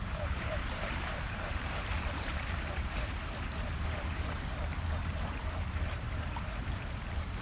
Niévroz, Rhône river
Near the Rhône river, heavy torrent.